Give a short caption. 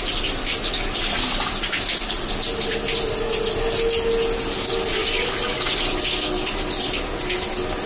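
Tap water running into a sink, with splashes as hands rinse lather off a face.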